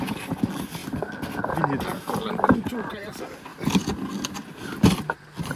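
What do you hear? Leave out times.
Small electric hydraulic log splitter: knocks and handling clatter as a log is set on the beam.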